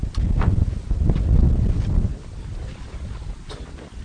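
Wind buffeting the microphone in gusts, a heavy low rumble that is strongest between about one and two seconds in, with a few light clicks.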